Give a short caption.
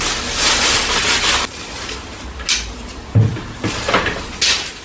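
Household handling sounds.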